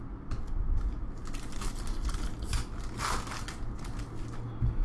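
Foil wrapper of a 2016 Upper Deck Marvel Masterpieces trading-card pack crinkling as it is handled and pulled open by hand. The crackling comes in a flurry about one and a half to four seconds in, loudest in the middle.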